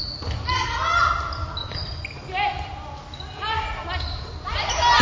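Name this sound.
basketball game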